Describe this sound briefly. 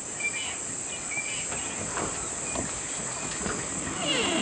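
Steady high-pitched insect drone.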